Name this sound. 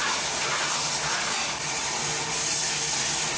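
frying pan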